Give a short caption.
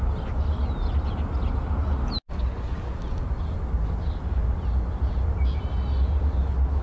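Outdoor ambience on open water: a steady low rumble of wind on the microphone.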